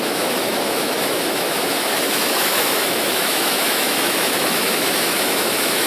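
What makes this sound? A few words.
ocean waves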